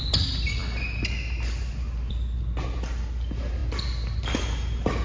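Badminton rackets striking shuttlecocks, sharp irregular hits from several courts echoing around a gym hall, with short sneaker squeaks on the court floor. A steady low hum runs underneath.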